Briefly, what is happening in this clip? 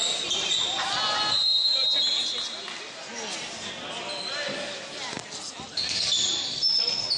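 Basketball being played on a hardwood gym floor: sneakers squeaking in many short, high chirps and a ball bouncing, with voices calling out.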